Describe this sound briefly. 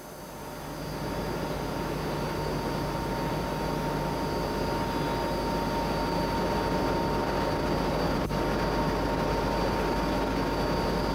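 Steady industrial machinery noise: a low hum under a broad rush with a thin, steady whine.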